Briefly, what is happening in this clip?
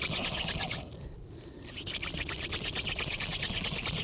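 Hand drill fire-making: a wooden spindle spun fast back and forth between the palms, grinding in the fireboard's notch with a rapid, raspy whirring as the hearth heats toward a coal.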